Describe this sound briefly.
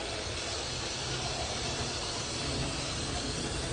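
Analogue model railway locomotives running on the track. Their small electric motors and wheels make a steady, unbroken running noise.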